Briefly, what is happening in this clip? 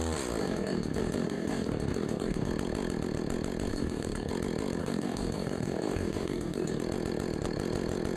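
Echo CS-400 chainsaw's 40.2 cc two-stroke engine on a cold start, just taken off choke.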